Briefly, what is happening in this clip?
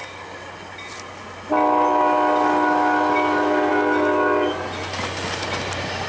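ACE commuter train's horn sounding several notes at once in the grade-crossing pattern.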